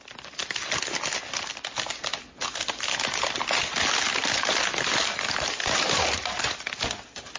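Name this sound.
packaging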